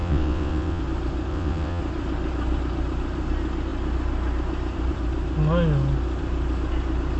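Car engine idling steadily while stopped, heard from inside the cabin as a low, even hum.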